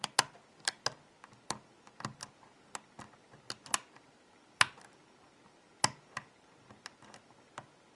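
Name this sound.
lock pick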